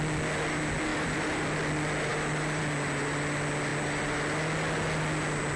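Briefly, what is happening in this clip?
Onboard sound of a small electric RC biplane in flight: the motor and propeller hum close up, the pitch stepping up and down several times with the throttle, over a steady rush of air and a faint steady high whine.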